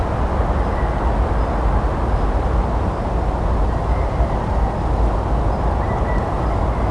陽沙路, Jinsha Township - Forest and Wind
Forest and Wind, Chicken sounds
Zoom H2n MS+XY